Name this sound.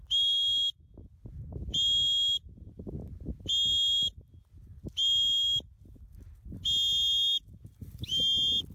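dog whistle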